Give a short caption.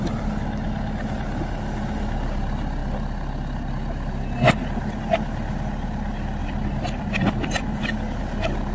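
JCB 3DX backhoe loader's diesel engine running steadily as the rear backhoe digs soil, with a few sharp knocks now and then from the working arm and bucket.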